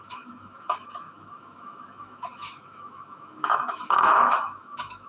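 Small side-cutting pliers working at a thin metal puzzle sheet: light metallic clicks and clinks, then a louder rattle and ring of the sheet about three seconds in. The metal is hard and tough for the small cutters to get through.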